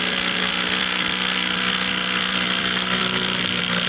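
Ridgid R87207 18V cordless impact wrench hammering steadily as it drives a 10 cm-long screw into wood.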